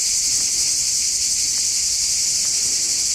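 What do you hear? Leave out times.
Dense, steady, high-pitched chorus of summer insects shrilling without a break.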